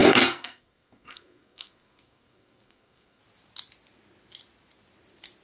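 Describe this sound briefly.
Plastic Bakugan toy balls being snapped open and folded shut by hand: a series of sharp plastic clicks and snaps.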